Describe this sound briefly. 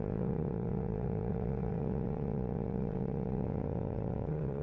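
Motorcycle engine heard from on the bike while cruising steadily on an open road.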